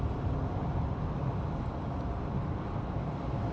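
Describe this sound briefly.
Engines and propellers of the Ro-Ro passenger ferry Shirahama Maru running as it manoeuvres in to berth.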